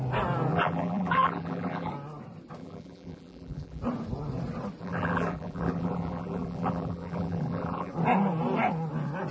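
Belgian Malinois puppies growling and yipping as they tug at a mop head together: many short high-pitched calls, briefly dying down about two and a half seconds in.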